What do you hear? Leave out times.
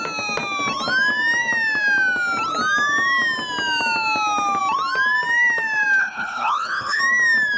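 Vehicle siren wailing.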